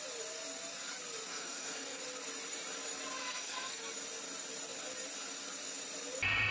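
Steady, high-pitched whir of a workshop power tool running.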